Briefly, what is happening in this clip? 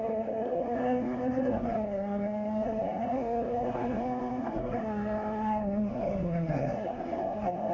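Renault Clio Sport rally car's four-cylinder engine, heard from inside the cabin and driven hard on a stage.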